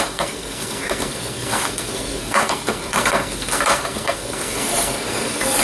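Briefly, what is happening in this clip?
Slim DVD drive being worked into its bay in a metal computer case: irregular sharp metal clicks and knocks as it is jiggled and pushed.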